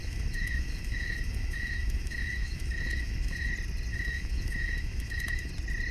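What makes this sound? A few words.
cricket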